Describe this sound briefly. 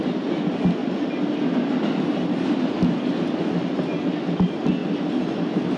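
Bombardier R142 subway car running at speed through a tunnel.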